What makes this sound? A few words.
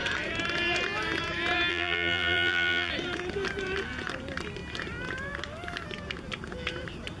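crowd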